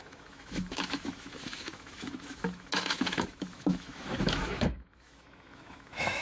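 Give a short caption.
Books, binders and albums being shifted and knocked about on a shelf: a run of irregular knocks and rustles.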